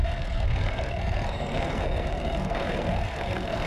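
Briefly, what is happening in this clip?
Cyclocross bike ridden at race pace: wind rushing over the microphone, with tyre noise and the rattle and knocks of the bike over rough ground.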